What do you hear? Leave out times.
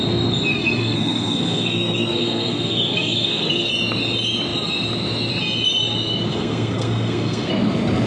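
Commuter electric train pulling into the platform, its wheels squealing in several high, shifting tones over a steady low rumble.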